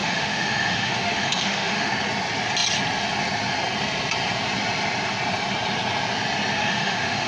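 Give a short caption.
Chicken pieces deep-frying in shallow oil on a large flat pan, a steady sizzle.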